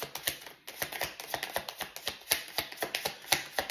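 A deck of tarot cards being shuffled by hand: a rapid, uneven run of card snaps and flicks, with a short pause about half a second in.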